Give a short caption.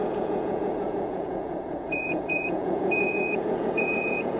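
Simulated diesel engine sound from a scale RC Scania 8x8 dump truck's sound unit, running and rising and falling in pitch as the truck drives.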